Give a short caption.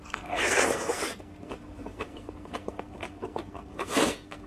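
Close-miked eating of rice and dried fish by hand.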